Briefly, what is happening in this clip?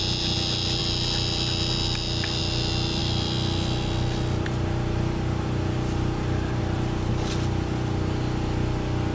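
A steady low mechanical hum holding several even tones.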